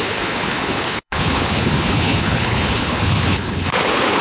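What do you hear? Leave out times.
Brown floodwater of a creek swollen by heavy rain, rushing and churning over rocks.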